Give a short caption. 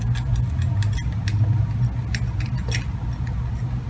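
Irregular small clicks and scrapes of a screwdriver driving a wood screw into a wooden mousetrap base as a battery holder is fastened on, with hands handling the parts. Under them runs a steady low hum.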